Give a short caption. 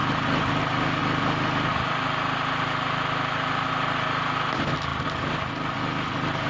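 Single-cylinder petrol engine of a MultiPro GGA-3900 portable generator running steadily and smoothly.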